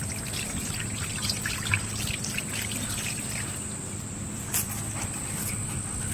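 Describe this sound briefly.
Steady high chirring of crickets.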